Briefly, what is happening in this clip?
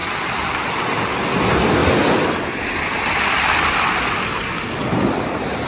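Sea waves washing in over a pebble beach, the surf swelling and easing several times.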